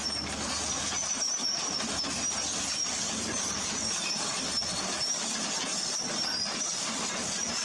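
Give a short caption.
Crawler excavators working: a Volvo EC210B and a Komatsu PC210, their diesel engines running steadily.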